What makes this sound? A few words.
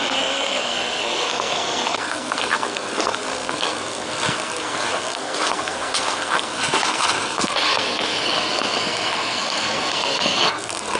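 insects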